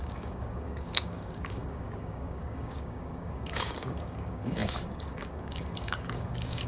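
A French bulldog licking and smacking its lips: scattered soft wet clicks and smacks, with small clusters about three and a half seconds in and again near the end, over a steady low hum.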